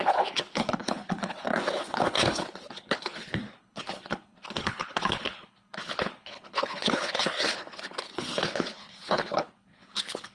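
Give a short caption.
Cardboard packaging and paper leaflets handled on a wooden table: rustling, sliding and scraping of cardboard, broken by sharp taps and knocks as box parts are set down.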